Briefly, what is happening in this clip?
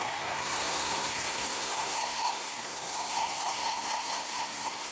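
Large horizontal band sawmill cutting lengthwise through a big log.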